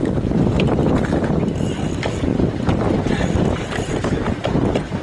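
Wind buffeting the microphone over open water, with water slapping against the hull of a fishing boat, a steady rough rumble with small splashes.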